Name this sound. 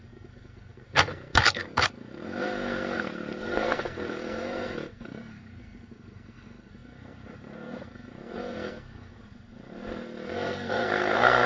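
motorcycle engine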